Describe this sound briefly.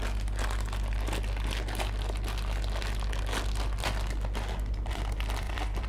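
A plastic snack bag crinkling as cassava chips are shaken and poured out of it. The bag gives dense, irregular rustles.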